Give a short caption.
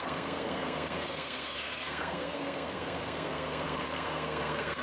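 Valmet 911.3 harvester running steadily, its engine and hydraulics whining, while the SP 561 LF harvester head fells and handles trees.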